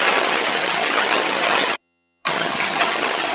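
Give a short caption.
Steady hiss of heavy rain, with scattered faint clicks and taps on top.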